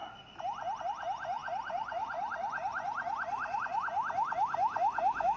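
Vehicle siren in rapid yelp mode: quick rising sweeps repeating about five times a second, starting just under half a second in, with a steady high tone above it.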